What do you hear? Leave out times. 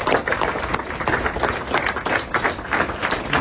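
A large crowd applauding: many hands clapping in a dense, steady patter.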